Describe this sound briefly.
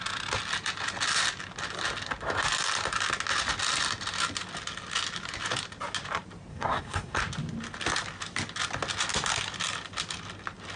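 Small translucent plastic beads clicking and rattling as they are handled and dropped into the compartments of a clear plastic organizer box. There are irregular clicks throughout.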